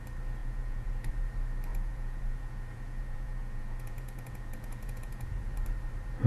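Computer mouse clicks: a few single clicks, then a quick run of rapid clicks about four seconds in, over a faint steady electrical hum. A brief loud voice sound comes near the end.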